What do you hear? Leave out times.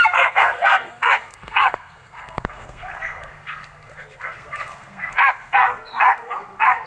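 A pack of hunting dogs barks and yelps almost without pause in a fast, overlapping chorus, with a few drawn-out yelps among the barks.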